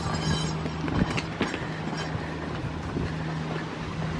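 Goat hooves and footsteps clicking irregularly on brick paving, over a steady low hum.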